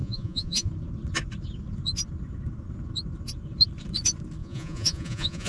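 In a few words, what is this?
nestling bird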